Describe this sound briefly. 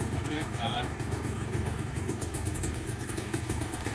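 Suzuki Satria 120 single-cylinder two-stroke engine idling steadily, with a fast, even pulsing and no revving.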